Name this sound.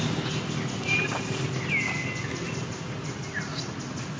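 bird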